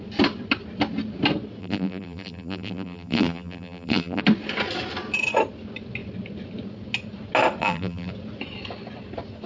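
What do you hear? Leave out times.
Handling sounds as the lid is fitted onto a mooncake box and the box is moved: irregular clicks and knocks.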